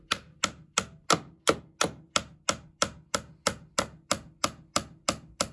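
Hammer driving nails into a wooden door frame: a steady run of sharp strikes, about three a second.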